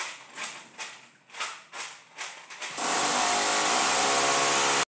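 Corded electric drill boring into a wall, first in short bursts about two to three a second, then running steadily and loudly for about two seconds before cutting off suddenly.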